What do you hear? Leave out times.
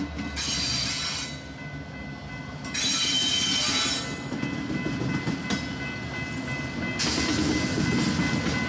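Union Pacific freight train passing a grade crossing: diesel locomotives rumbling by.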